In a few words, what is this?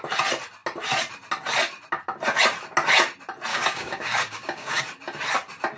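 cabinet scraper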